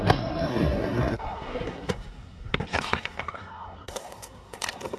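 Skateboard wheels rolling loudly on a ramp, cut off abruptly about one and a half seconds in. After that come quieter stretches with scattered sharp clacks and knocks of a skateboard on concrete.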